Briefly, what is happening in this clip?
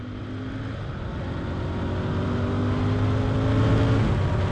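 Royal Enfield Continental GT 650's parallel-twin engine pulling hard through the gears.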